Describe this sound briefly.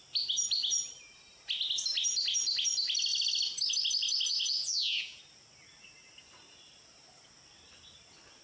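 European goldfinch (Carduelis carduelis) singing.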